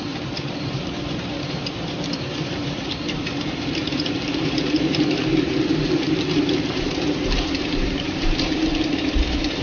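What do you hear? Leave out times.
N-scale model trains running on track.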